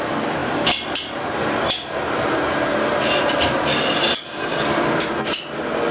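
Hand caulking gun working silicone into a shower door's metal glass track: irregular clicks of the trigger and plunger with scraping and rubbing, a cluster of clicks about half a second in and another around three and a half seconds in.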